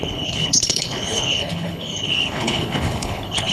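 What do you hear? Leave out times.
Caged budgerigars and cockatiels chirping.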